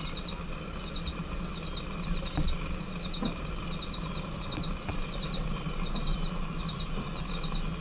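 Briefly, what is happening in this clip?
Outdoor ambience dominated by a steady insect chorus pulsing evenly throughout, with a few short, faint bird chirps and scattered small clicks.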